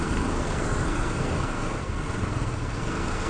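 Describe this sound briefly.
Road traffic in a jam: a steady rumble of running engines.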